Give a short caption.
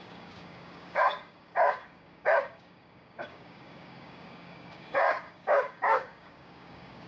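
Dog barking in quick runs of two or three barks, about eighteen barks in all, as it excitedly chases a light spot around the yard.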